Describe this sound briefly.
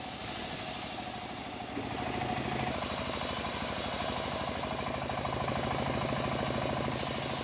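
Homemade band sawmill running, its engine driving the band blade as it rips a teak log into slabs; the cutting noise over the steady engine rises and falls as the log is pushed through the blade.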